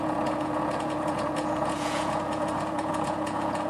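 Bedini SSG monopole energiser running: its drive coil firing rapid pulses as the neodymium magnets on the spinning rotor pass, heard as a steady buzzing hum with a fast run of fine clicks.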